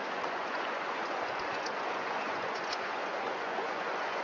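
River water flowing past, a steady even rushing.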